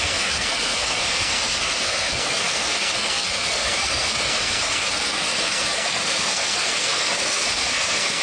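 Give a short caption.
Small stream of water splashing and trickling down over rocks in a steady rush, with a low rumble under it for the first part.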